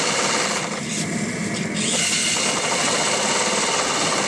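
Twin-cylinder vertical model steam engine running under steam, a fast, even mechanical clatter with exhaust hiss. About a second in, the hiss drops away for about a second, then returns.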